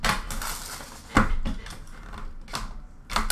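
Packaging of a trading card box being handled and opened by hand: a run of crinkly plastic and cardboard rustles and clicks, with sharper snaps about a second in and again near the end.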